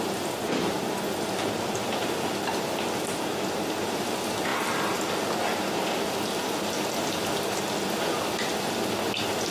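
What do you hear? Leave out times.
Breaded squid rings deep-frying in hot oil in a frying pan: a steady crackling sizzle, with a few sharp pops and clicks.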